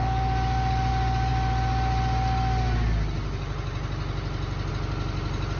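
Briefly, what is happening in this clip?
Tractor engine running with a steady whine while the trailer's hydraulic ram holds the tipper bed raised to unload silage.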